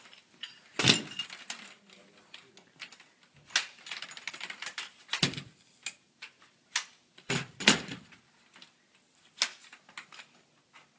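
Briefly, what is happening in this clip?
Aluminium frame tubes of a Folbot Citibot folding kayak clattering and clicking against one another as they are pulled from the bag and laid down, with rustling of the fabric and bag.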